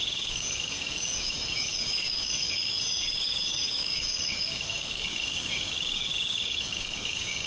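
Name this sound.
insect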